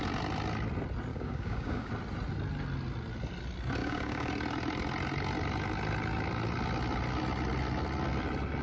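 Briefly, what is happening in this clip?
Diesel tractor engine running under throttle while driving, its note rising and falling with the revs and changing abruptly a couple of times.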